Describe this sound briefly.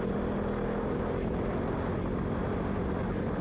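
KTM RC 200's single-cylinder engine running under way, its note rising and falling with the throttle, over steady wind rumble on the camera microphone.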